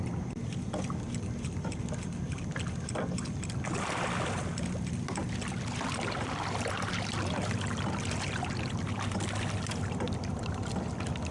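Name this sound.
water splashing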